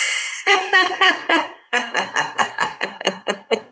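Laughter-yoga lion laugh: a person laughing hard with the tongue stuck out. A drawn-out voiced exhale fades out, then come quick runs of short 'ha' bursts, about five a second, with a brief pause around one and a half seconds in and fading toward the end.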